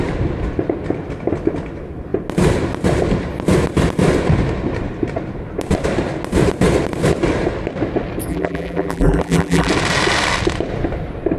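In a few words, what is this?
fireworks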